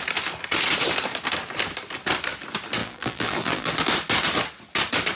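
Brown paper bag rustling and crinkling as it is handled and packed, in a dense run of irregular crackles with a short pause near the end.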